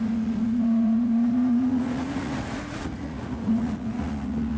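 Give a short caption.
Lotus Exige S engine and exhaust heard from inside the cabin while driving, a steady drone.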